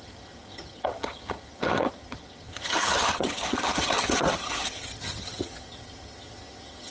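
Plastic cling film crinkling as it is peeled off a glass of frothy yeast starter, with a few light clicks and knocks; the sharpest knock comes a little past four seconds in.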